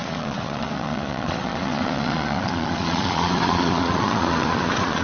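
Road traffic going by, with a vehicle passing and growing louder about three seconds in.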